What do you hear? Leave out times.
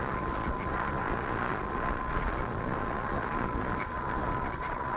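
Onboard sound of a small RC airplane in flight: steady rushing of propeller and wind noise on the plane-mounted camera.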